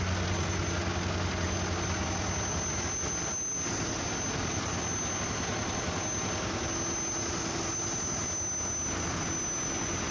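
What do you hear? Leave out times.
Loud, steady din of a ship's engine room with a large marine diesel engine running, and a constant high-pitched whine over it.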